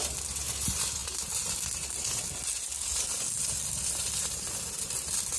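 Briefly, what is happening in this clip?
Steady hiss of food sizzling on a wire grill over a wood-burning tent stove.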